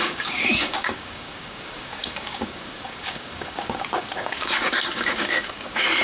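Dog taking pieces of a chicken-fillet treat from a hand and chewing them: faint scattered clicks and smacks, busier about five to six seconds in.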